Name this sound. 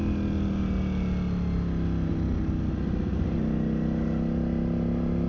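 motorcycle engine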